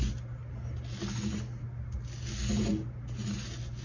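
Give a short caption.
Small paint roller rolling paint onto a cabinet panel in repeated back-and-forth strokes, a sticky rasping rub that swells and fades with each pass.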